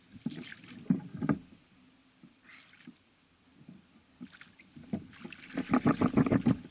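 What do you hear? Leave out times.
Knocks and thumps of handling against a kayak.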